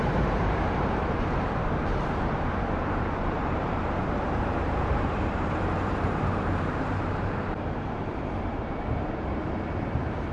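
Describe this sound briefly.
City street traffic dominated by buses. A bus engine runs with a steady drone.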